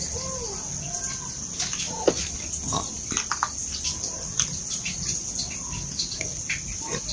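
Kittens eating, with irregular small clicks of chewing and smacking on their food.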